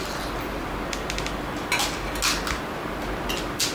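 Crisp pani puri shells being cracked open and handled over steel plates and bowls: a few separate sharp cracks and clinks over a steady low hum.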